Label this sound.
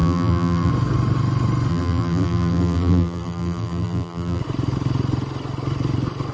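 motorcycle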